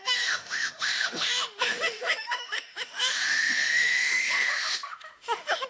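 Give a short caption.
A baby squealing and yelling in high-pitched cries, mixed with laughter.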